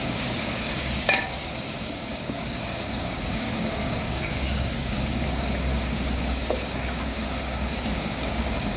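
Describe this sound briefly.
Garlic paste sizzling steadily in a large pot of hot oil with whole spices, stirred with a long metal spatula that now and then knocks against the aluminium pot.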